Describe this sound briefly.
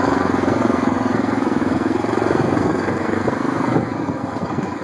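ATV engine running steadily under way.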